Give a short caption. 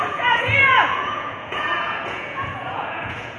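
A basketball being dribbled on a gym floor, thudding repeatedly, under the voices of the crowd in a large echoing gym.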